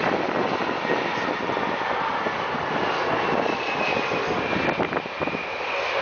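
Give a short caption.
Airbus A320 airliner landing.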